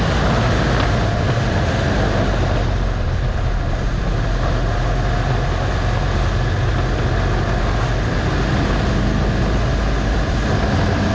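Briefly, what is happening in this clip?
2015 Harley-Davidson Dyna Low Rider's air-cooled Twin Cam 103 V-twin running on a track lap, heard from a camera mounted on the bike; its note rises and falls with the throttle through the corners.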